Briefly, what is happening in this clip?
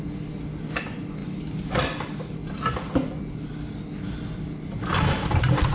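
Knocks and clanks of hand tools and a tire-changing bar working a tire on a wheel rim.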